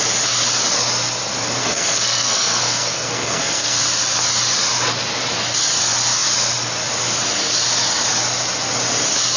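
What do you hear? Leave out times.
Carpet-cleaning extraction wand passing over a rug: a steady hiss of spray and vacuum suction that swells and fades with each stroke, over a steady low hum.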